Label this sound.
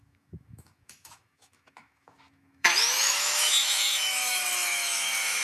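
mitre saw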